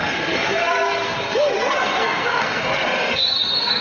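Basketball game noise in a large echoing gym: a ball bouncing on the court and sneakers squeaking in a quick run of short rising and falling squeals about halfway through. A steady high tone starts near the end.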